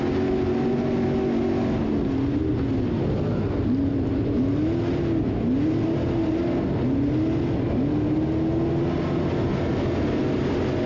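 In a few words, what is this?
race car engine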